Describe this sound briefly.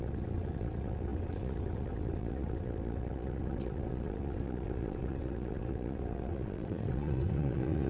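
Mercedes-Benz Citaro (O530) city bus engine running at a standstill.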